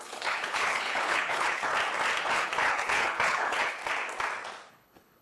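Audience applauding: a few single claps, then dense clapping from many hands that fades out about four and a half seconds in.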